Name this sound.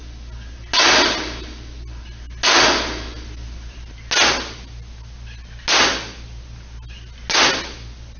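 hand claps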